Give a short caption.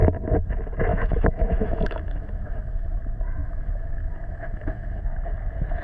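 Muffled underwater noise picked up by a camera submerged in a turtle tank: a low rumble under a steady hum.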